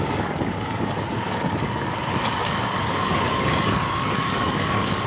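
Engine of a moving vehicle running steadily, with wind noise on the microphone and a thin steady whine over it.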